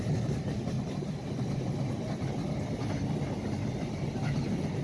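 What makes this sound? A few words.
freight train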